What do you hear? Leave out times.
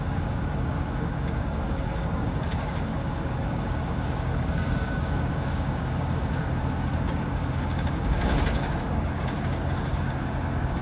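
Inside a Scania N94UD OmniDekka double-decker bus under way: the 9-litre five-cylinder diesel runs at a steady pitch over road noise, with a few short knocks and rattles.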